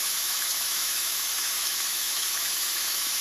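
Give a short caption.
Flour-coated fish shallow-frying in hot oil in a pan: a steady, even sizzle.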